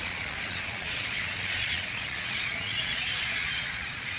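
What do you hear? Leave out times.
A flock of feral parrots squawking as they fly overhead.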